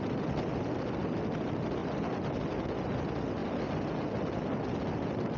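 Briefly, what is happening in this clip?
Loud, steady wind rushing over the camera's microphone at riding speed on a motorbike, with no engine note standing out.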